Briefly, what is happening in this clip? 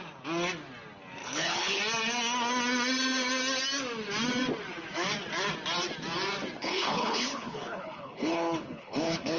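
Two-stroke gas engine of a 1/5-scale short course RC truck, very loud, revving up and down as the throttle is worked around the dirt track.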